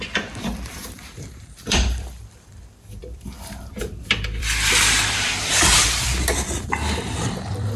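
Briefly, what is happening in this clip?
Scattered small clicks and knocks of hand work at a drum brake's bleed nipple, with a glass jar and bleed tube held under it.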